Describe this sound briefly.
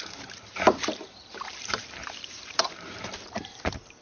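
Water splashing and sloshing in several bursts as a hooked fish thrashes at the surface and is played beside a kayak, with a few knocks against the hull.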